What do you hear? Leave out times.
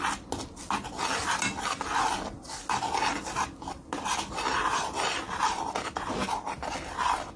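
A metal spoon stirring milk and melting chocolate in a metal saucepan, scraping the pan in quick repeated strokes.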